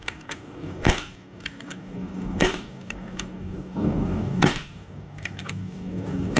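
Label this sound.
paintball pistol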